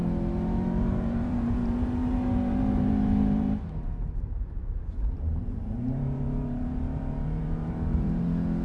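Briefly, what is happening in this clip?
A car engine pulls hard through the gears, its pitch climbing and dropping back at each upshift.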